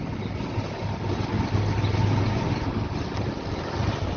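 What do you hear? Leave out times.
A vehicle's engine running with wind and road noise, heard from on board while driving along a road.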